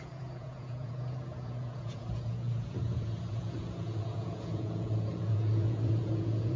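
An engine drone with a steady low hum, growing gradually louder.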